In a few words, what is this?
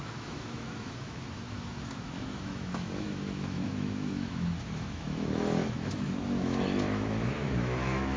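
vehicle engine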